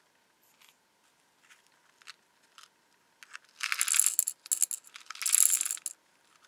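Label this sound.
eyelets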